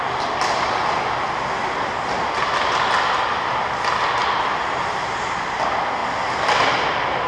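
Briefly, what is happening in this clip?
Ice hockey game noise in an indoor rink: a steady wash of skate blades on the ice, with scattered sharp clicks of sticks and puck and a few louder spells.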